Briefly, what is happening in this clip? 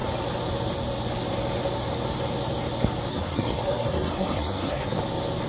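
Steady hum of running reef-aquarium equipment such as pumps, with a constant low drone and a faint whine over a hiss, broken by a few small clicks.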